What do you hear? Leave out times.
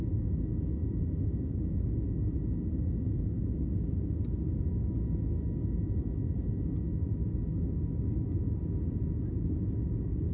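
Steady engine and airflow noise of an Airbus A320neo with CFM LEAP-1A engines, heard inside the passenger cabin: a deep, even rumble with a faint steady whine at two pitches.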